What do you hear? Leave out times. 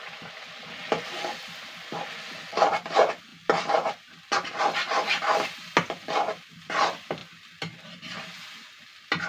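Potatoes sizzling in hot masala in a metal pan.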